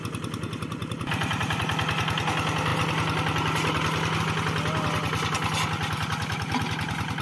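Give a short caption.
Kubota diesel engine of a two-wheel walking tractor running steadily under load while plowing a flooded rice paddy, with a fast, even chugging beat.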